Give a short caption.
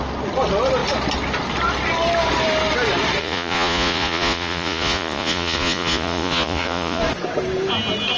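Chicken frying in a pot of hot oil.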